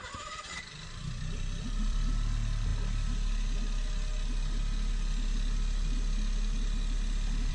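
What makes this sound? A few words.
outboard motor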